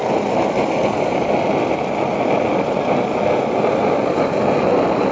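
Homemade copper coil jet alcohol stove burning at full output, a steady rushing noise from its jets, with water at a rolling boil in the pot above it.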